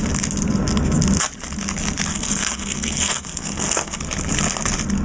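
Trading card pack wrapper being torn open and crinkled by hand: a run of crackling with many small clicks and one sharp snap about a second in.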